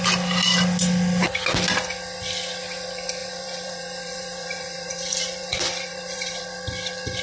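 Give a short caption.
Steel ladle stirring and scraping in a pot of simmering potato and tomato curry.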